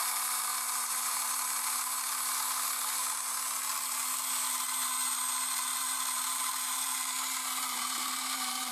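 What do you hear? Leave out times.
Small electric lift motor of a converted AMEWI RC forklift driving the fork mast, with a steady whine that winds up at each start and down at each stop. It runs in several stretches.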